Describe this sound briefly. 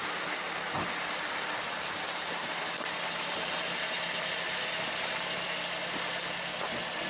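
Car-park traffic.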